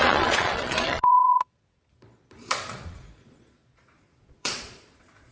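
Sitcom audience laughter that cuts off about a second in, then a short steady beep, then two sharp thuds about two seconds apart.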